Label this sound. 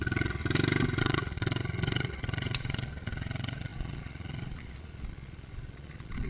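dirt bike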